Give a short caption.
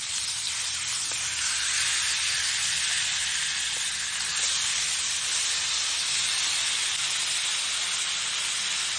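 Raw lamb chops and T-bone steak sizzling in a hot ridged grill pan.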